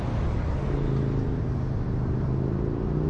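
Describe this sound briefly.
Vehicle being driven, with steady road and wind noise.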